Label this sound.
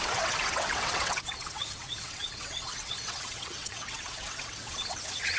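otter cubs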